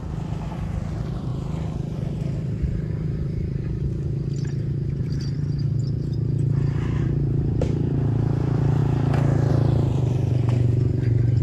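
An engine running steadily with a low hum, a little louder in the second half.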